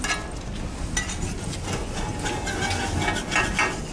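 Metal spatula clinking and scraping on a flat iron griddle as baked cakes are lifted and moved, a few short sharp clinks.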